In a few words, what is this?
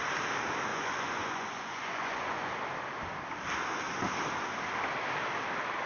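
waves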